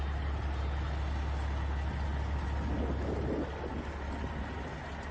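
Loud, steady engine running with a heavy low drone.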